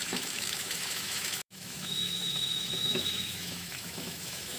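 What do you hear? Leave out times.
Chicken pieces cooking in gravy in a kadai, sizzling and bubbling, with a spatula stirring through it now and then.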